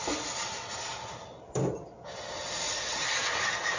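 Rushing, hissing airflow driving smoke through a homemade cardboard wind tunnel, broken about halfway by a sharp knock and a brief pause before the hiss picks up again.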